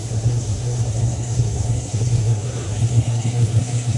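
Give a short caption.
Airbrush spraying paint in a steady hiss.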